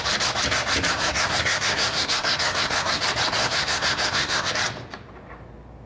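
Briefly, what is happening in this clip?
A few light clicks as a small disc brake pad is set down on the bench.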